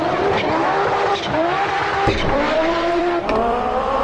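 1980s Group B rally car engines running hard on a gravel stage, the engine note rising several times as they accelerate, with a sharp crack a little past halfway.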